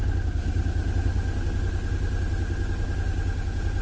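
Motorcycle engine running at low speed as the bike rolls slowly, a steady low throb with a faint steady high whine over it.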